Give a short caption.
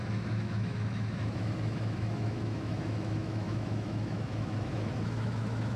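Deutz-Fahr 6060 HTS Climber combine harvester running under load while harvesting wheat: a steady engine hum with the dense noise of the threshing machinery. The sound changes abruptly several times, at cuts between shots.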